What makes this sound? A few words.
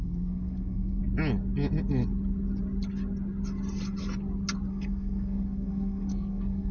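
car engine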